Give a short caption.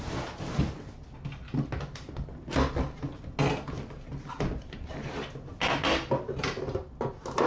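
Plastic shrink wrap crinkling and tearing as a sealed hockey card box and its metal tin are unwrapped and handled, in irregular crackly bursts and clicks.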